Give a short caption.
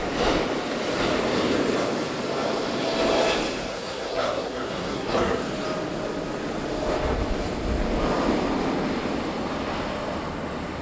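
Japan Airlines Boeing 777-300ER's twin GE90-115B turbofans at takeoff thrust: a loud, steady roar as the jet accelerates down the runway, lifts off and climbs away, with an engine whine that slowly falls in pitch as it passes.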